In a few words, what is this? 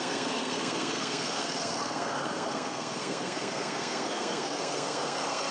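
engine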